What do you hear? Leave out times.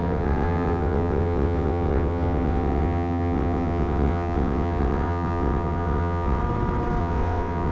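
Kawasaki ZX-6R's inline-four engine running at highway speed, heard from on board the bike over a steady rush of wind.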